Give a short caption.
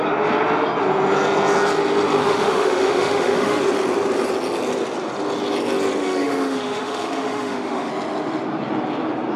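Outlaw Late Model race cars' V8 engines circling the asphalt oval, the engine sound swelling and fading as the cars come past and go around the far side.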